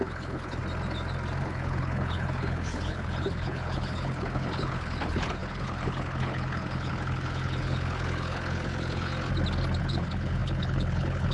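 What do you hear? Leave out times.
Kobelco Acera crawler excavator's diesel engine running steadily as it levels dirt.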